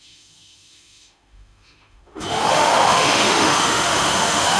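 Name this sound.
vacuum cleaner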